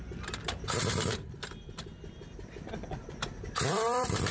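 Pneumatic impact wrench tightening a truck's wheel nuts, in two loud bursts: a short one about a second in and a longer one near the end that opens with a rising whine as the air motor spins up.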